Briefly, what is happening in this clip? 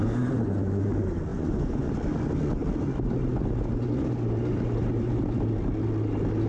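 Yamaha Blaster's two-stroke single-cylinder engine running under load on a dirt trail, its note rising and falling again and again with the throttle.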